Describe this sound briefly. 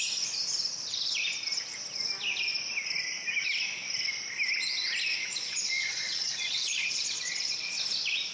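Woodland songbirds singing, several overlapping short phrases repeating all the way through, over a steady high hiss.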